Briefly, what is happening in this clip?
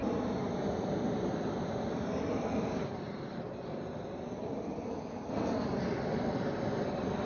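Propane torch burning steadily as its flame is played over split bamboo cane sections, heating the cane. The rushing sound gets louder and quieter a few times as the torch moves.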